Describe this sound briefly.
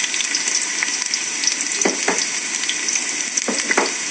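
Chopped onions sizzling in hot oil in a stainless steel pot, a steady hiss, as they are fried toward golden brown.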